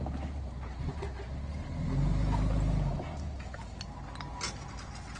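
Heavy diesel machine engine running, working harder and louder for about a second a little over one and a half seconds in, with a few short sharp knocks later on.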